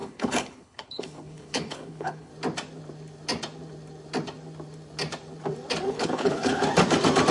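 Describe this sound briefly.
Brother PE800 single-needle embroidery machine. A few scattered clicks and a low hum come first.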